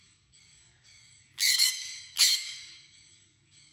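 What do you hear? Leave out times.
Sun conures screeching: about two dozen short, shrill calls, often in quick pairs or threes.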